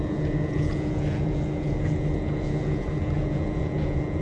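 A steady low mechanical rumble with a constant hum, and a thin steady high whine above it.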